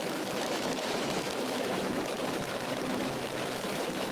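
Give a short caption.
XYZ 20cc two-stroke gasoline engine of a model airplane, with its propeller, idling steadily at about 2,400 rpm.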